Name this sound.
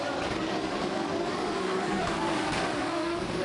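race car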